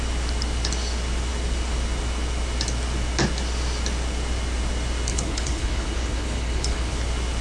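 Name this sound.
computer mouse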